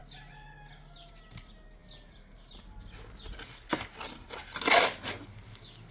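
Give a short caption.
Chickens clucking faintly.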